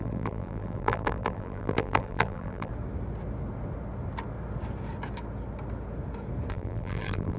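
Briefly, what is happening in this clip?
Slater's hammer knocking on natural slates as they are fixed to a chimney. Sharp single taps come at intervals.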